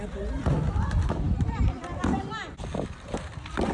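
Several sharp clacks of skateboards striking pavement, spread irregularly across a few seconds, with children's voices in the background.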